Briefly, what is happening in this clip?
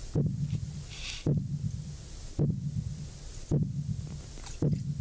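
Pile driving.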